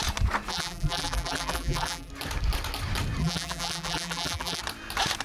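Airsoft gun firing single shots in quick, uneven succession, about three sharp cracks a second.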